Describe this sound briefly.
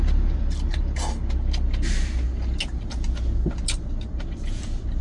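Spoon and chopsticks clicking against a stainless steel food container while eating, over a steady low rumble.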